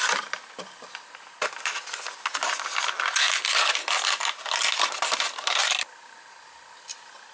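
Cardboard box and plastic packaging of a die-cast toy car being handled as the car is slid out: dense crinkling and clicking, which stops suddenly about six seconds in.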